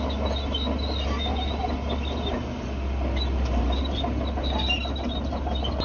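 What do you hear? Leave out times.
Heavy crawler earthmover working, its diesel engine rumbling steadily under a high metallic squeal and clanking from the steel tracks.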